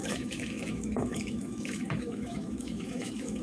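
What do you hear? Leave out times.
Water poured from a plastic measuring cup into a bowl of dry pancake mix.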